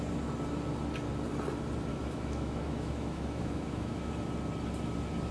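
A steady machine hum in the room, with a few light clicks of chopsticks against a bowl as the noodles are stirred, the sharpest a little under one and a half seconds in.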